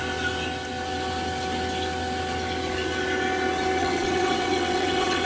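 Fieldpiece VP85 vacuum pump running steadily, pulling an air-conditioning system down into deep vacuum during evacuation: a constant motor hum with a steady whine over it, growing slightly louder about halfway through.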